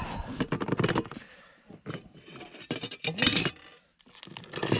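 Metal lid of a stainless steel Muffpot exhaust cooker clinking open, then the aluminium-foil packet of food inside crinkling as it is handled, in several short runs of clicks and crackling.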